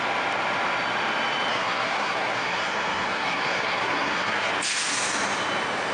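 Busy street traffic with heavy trucks running and passing close by. About four and a half seconds in, a truck's air brakes let out a sudden sharp hiss that fades within a second, and a shorter hiss follows near the end.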